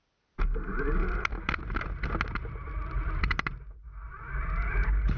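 Remote-control jeep driving, heard from a camera mounted on its front: electric motor and drivetrain whirring with low rumble and many rattling knocks as it runs over carpet. It starts about half a second in and eases off briefly past the middle before picking up again.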